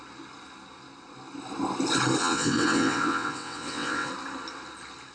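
Rushing water swelling to a loud surge about one and a half seconds in, then slowly fading away.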